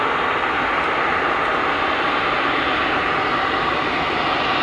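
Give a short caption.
Boeing 737 jet engines on landing approach.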